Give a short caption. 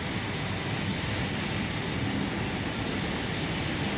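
Steady, loud noise of an industrial dust extraction plant running, its extraction fans and inverter-driven trailer fan going.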